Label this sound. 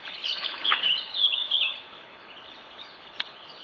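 bird wings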